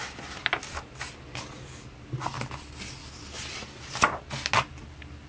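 Glossy comic book pages rustling and crackling as they are handled and turned. There are several separate rustles, the loudest near the end.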